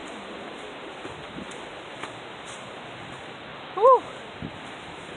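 Steady rushing of waterfall water, with faint steps on a gravel path. A brief voice, rising then falling in pitch, cuts in about four seconds in and is the loudest sound.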